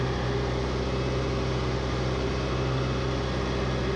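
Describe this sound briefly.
Farm tractor's engine running steadily at a constant pitch as the tractor drives through a flooded, muddy rice paddy.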